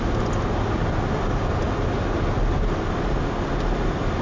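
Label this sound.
siren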